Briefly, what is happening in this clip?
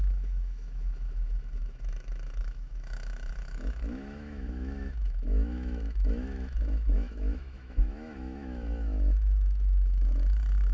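Dirt bike engine revving up and down in quick bursts while riding over rocky single track, under a steady low rumble, with clatter and scrapes from the rocks.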